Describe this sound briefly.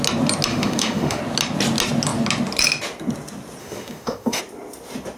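Milling machine with its table being moved under the drill.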